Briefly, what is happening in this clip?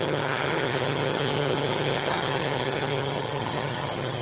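Hand-held propane torch burning with a steady roaring hiss over a constant low hum as it melts wax into the seam of the slate.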